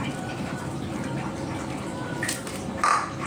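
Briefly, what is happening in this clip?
Large pot of beef rawon boiling, a steady bubbling.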